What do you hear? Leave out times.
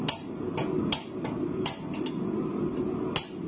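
Hand hammer striking a pipe drift to drive a red-hot mild-steel cross guard down onto a sword's tang.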